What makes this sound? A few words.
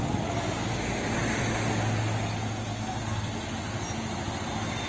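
vehicle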